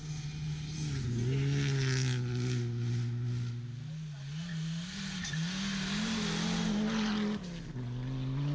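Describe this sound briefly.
Rally car engines at full throttle during several separate passes on a dirt stage, revving hard through the gears.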